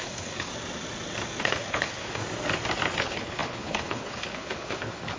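HO scale model train running out of sight, its wheels clicking over the rail joints: a run of light, irregular clicks, busiest about one and a half to three seconds in.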